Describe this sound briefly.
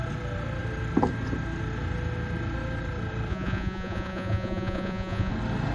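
Small engine of an asphalt-emulsion sprayer running steadily.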